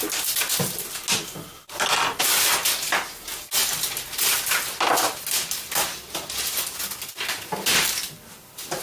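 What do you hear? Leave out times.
Paper and sticky tape being handled at a table: rustling, tape pulled off a roll and knocks, in irregular bursts.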